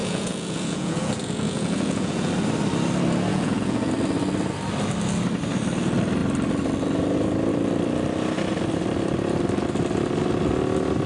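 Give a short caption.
Motor scooter engine running under way, with wind rushing over a helmet-mounted microphone.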